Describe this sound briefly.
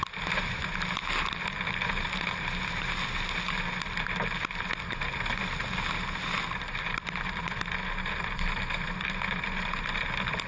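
A vehicle driving through standing water on a rain-soaked road: a steady rush of tyre spray and water, with many small ticks of spray striking the camera.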